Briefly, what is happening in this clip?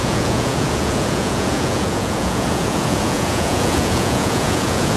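The Rhine Falls' water pouring over the rocks at close range: a loud, steady rush of falling water.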